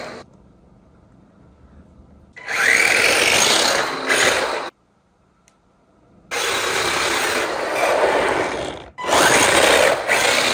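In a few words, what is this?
RC car motor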